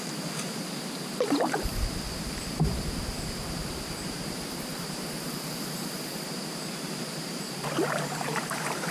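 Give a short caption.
Kayak paddle strokes dipping and splashing in calm river water.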